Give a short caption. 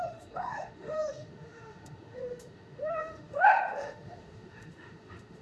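Dogs barking and yipping in short, high calls that come in small clusters.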